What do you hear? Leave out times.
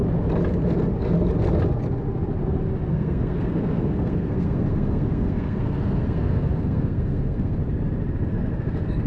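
Go-kart engine running steadily as the kart drives around the track, with wind noise on the microphone.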